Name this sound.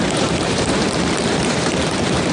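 desk thumping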